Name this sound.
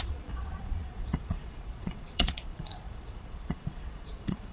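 computer keyboard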